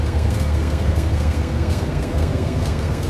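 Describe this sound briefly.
Steady low drone of a 2000 Neoplan AN440A transit bus under way, its Cummins ISM diesel engine and road noise heard from inside the cabin, with scattered light rattles throughout.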